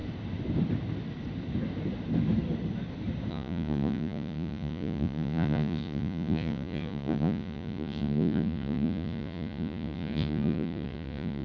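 Kintetsu electric commuter train running, heard from inside the front car: a steady rumble of wheels on rail, with a few sharp clicks and knocks from the track.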